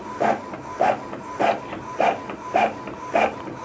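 Epson L3250 ink-tank inkjet printer printing a page: a short mechanical burst repeats evenly a little under twice a second as the print head sweeps and the paper advances, over a faint steady whine.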